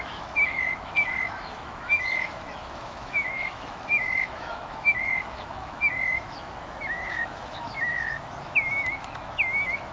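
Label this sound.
songbird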